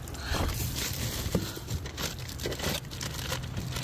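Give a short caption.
Plastic bags and bubble wrap crinkling and rustling as they are pushed aside and rummaged through by hand, with a few sharper crackles, over a low steady hum.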